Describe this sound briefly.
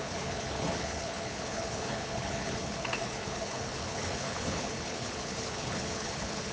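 Steady mechanical running noise with a faint steady whine, from an overhead crane driven from a handheld remote as it carries a hydraulic cylinder's chrome piston rod.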